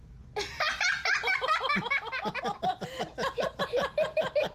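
Someone laughing hard: a long run of quick, loud laughter pulses, about five or six a second, starting about half a second in.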